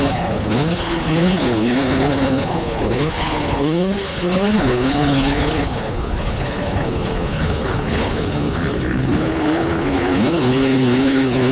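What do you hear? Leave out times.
Yamaha YZ250 single-cylinder two-stroke motocross bike being ridden hard, its engine revs climbing and falling again and again as the throttle is worked and the gears change.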